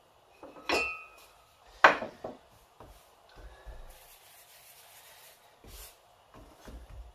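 Kitchen utensils handled on a worktop: a clink with a short ring about a second in, a sharp knock, the loudest, about two seconds in, then soft rubbing and a few light thumps.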